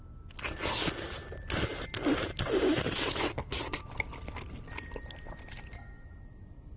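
A person slurping noodles: a long, noisy slurp of about three seconds, then quieter chewing sounds.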